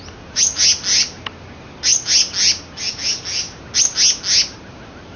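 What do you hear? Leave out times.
A bird calling over and over: short, high, sharp notes in quick clusters of two to four.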